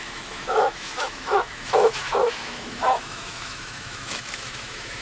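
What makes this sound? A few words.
animal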